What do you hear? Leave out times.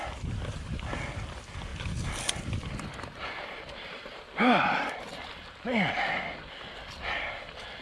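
Hardtail mountain bike rolling over a dirt double track.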